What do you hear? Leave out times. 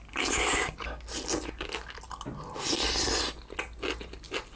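Close-miked eating: a person crunching and chewing crisp food in irregular bites.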